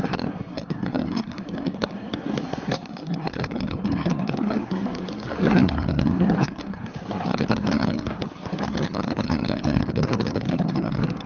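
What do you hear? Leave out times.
Wind buffeting the microphone of a bike-mounted camera, together with tyre and road noise from a road bicycle riding at about 20 mph. The noise surges and eases unevenly, and small rattles come through from the road surface.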